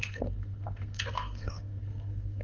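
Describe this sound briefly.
Close-miked chewing and mouth smacking of a person eating steamed momos.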